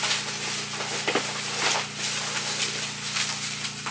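Bubble wrap and plastic packing crinkling and rustling as a wrapped item is pulled out of a cardboard box, with irregular crackles throughout.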